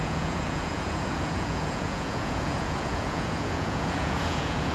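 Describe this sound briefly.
Alstom Citadis tram running through an underground tram station.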